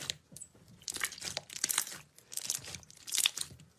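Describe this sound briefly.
Hands squeezing and kneading slime in a bowl, giving a dense run of crackles and pops as air pockets burst.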